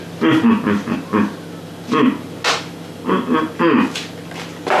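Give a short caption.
A man tasting food with his mouth full, making short appreciative 'mmm' hums in two spells, with a couple of sharp snaps from his hands in between.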